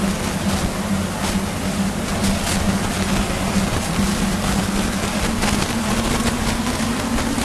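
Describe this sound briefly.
Steady low hum and room noise with no speech, the hall held silent for meditation.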